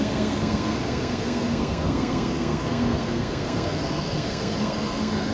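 Class 66 diesel freight locomotive with its two-stroke V12 engine running, a steady rumble with a faint high tone that comes and goes.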